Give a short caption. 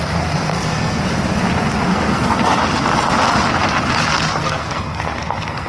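Chevrolet Express passenger van driving past on gravel.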